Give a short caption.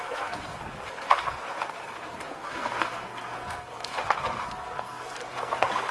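Small waves lapping and sloshing against the hull of a small boat, a steady watery splashing with many little irregular splashes.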